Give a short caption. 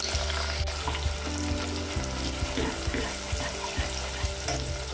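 Chopped onions sizzling as they fry in hot oil, the sizzle starting as they are tipped into the pot, with a slotted spatula clicking and scraping against the nonstick pot as they are stirred.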